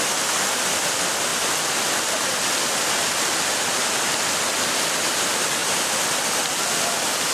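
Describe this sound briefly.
Mountain river whitewater rushing and cascading over boulders: a loud, steady rush of water.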